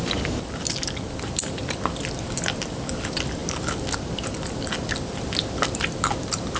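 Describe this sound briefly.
Close-up mouth sounds of a person eating a raw live-octopus tentacle: sucking the tentacle in through pursed lips and chewing it, with many small wet clicks and smacks.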